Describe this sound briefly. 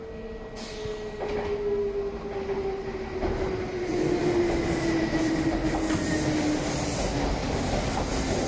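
Electric trains at a station platform.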